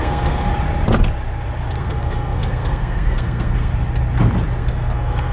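Diesel engine of a 2012 Freightliner Cascadia idling steadily. A sharp knock comes about half a second in and a duller thump about four seconds in, from the cab door or the cab steps.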